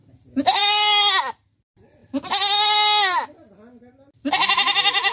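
A goat bleating three times, each call about a second long, the last one wavering.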